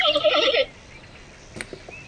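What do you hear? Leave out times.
Animal calls.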